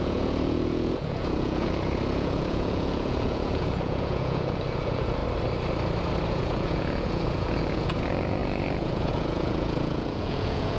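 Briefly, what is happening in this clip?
Quad's engine running while riding, revving up and down.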